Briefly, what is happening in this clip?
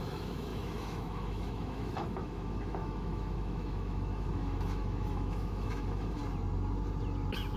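JCB 3DX backhoe loader's diesel engine running steadily while its backhoe arm digs into dirt. A few sharp clanks and knocks are scattered through.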